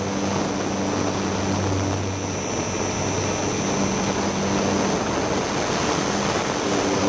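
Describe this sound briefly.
Steady rushing wind noise on a camera carried aloft on a small aircraft, with a faint low hum that comes and goes and a thin high whine underneath.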